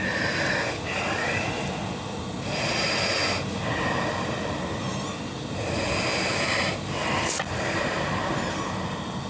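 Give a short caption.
A person breathing close to the microphone.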